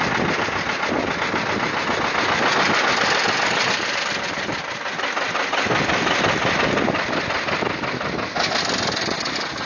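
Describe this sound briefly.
John Deere 730 tractor's two-cylinder engine running at idle, with a steady pulsing beat.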